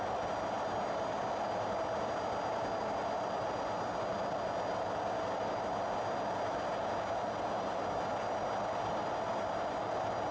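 Train running at speed through a railway tunnel: a loud, steady rush of wheel-on-rail and air noise, enclosed by the tunnel walls.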